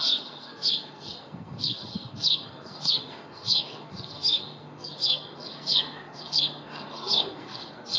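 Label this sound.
bird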